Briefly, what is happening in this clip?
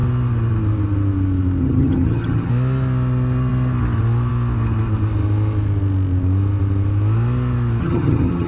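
Widetrack snowmobile engine running under way, its pitch stepping up and down as the throttle is eased on and off.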